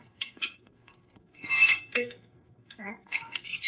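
Metal grab bar clinking and scraping against porcelain wall tile as it is held up and positioned, with a short cluster of sharp clinks a little under two seconds in.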